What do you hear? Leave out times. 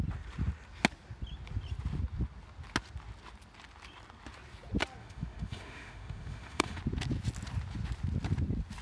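Padded practice swords knocking against each other and a round shield in sparring: sharp, irregular knocks scattered throughout, with footsteps scuffing on dry ground over a constant low rumble.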